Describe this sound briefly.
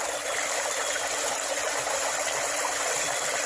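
Rock waterfall pouring recirculated pool water off stacked lime rock boulders and splashing into the pool surface: a steady rush of falling and splashing water that slowly grows louder.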